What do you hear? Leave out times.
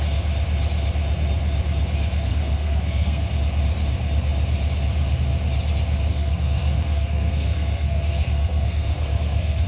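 Norfolk Southern EMD SD40-2 diesel locomotives, each with a 16-cylinder two-stroke 645 engine, idling at a standstill with a steady low rumble.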